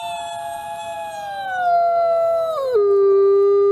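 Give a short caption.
Wolf howling.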